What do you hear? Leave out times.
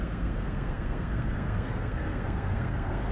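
Steady city traffic noise with a deep, even rumble underneath.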